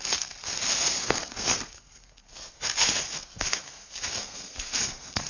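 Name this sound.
cat movement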